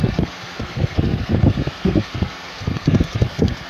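Moving air from a ceiling fan buffeting the phone's microphone: irregular low rumbles, several a second, over a steady fan hum.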